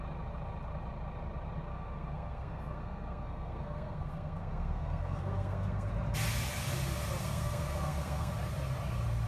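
Interior of a Wright Eclipse Gemini 2 double-decker bus: the diesel engine's low hum grows louder about four seconds in as the bus pulls away from traffic lights. A steady hiss starts abruptly about five and a half seconds in.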